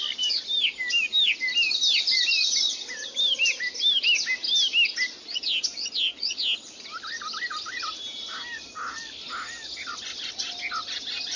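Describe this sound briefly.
Songbirds singing and chirping, with fast runs of clear, rising-and-falling notes, several birds overlapping.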